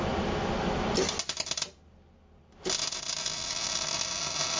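Arc welder laying tack welds on a steel hitch mount: two bursts of hissing, crackling arc. The first breaks into sharp pops and stops a little under two seconds in; the second starts about a second later and runs steadily until it cuts off near the end.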